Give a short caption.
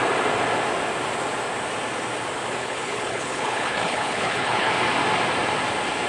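Boeing 777F freighter's GE90 jet engines on departure.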